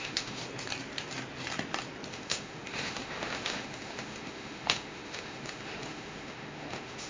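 Hands handling a sealed cardboard product box and peeling off its plastic shrink wrap: faint plastic crinkling with scattered small taps and clicks, the sharpest click about four and a half seconds in.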